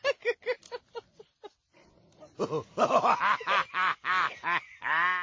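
Dogs barking excitedly as they leap at a branch: a quick run of short high yaps, then after a brief pause a louder string of barks ending in a longer, falling cry.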